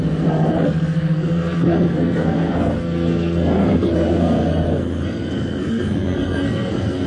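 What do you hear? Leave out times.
Lo-fi cassette recording of an extreme metal band with heavily distorted guitar.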